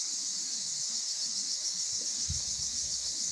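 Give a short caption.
Insects droning outdoors: a steady high-pitched buzz that holds unchanged throughout.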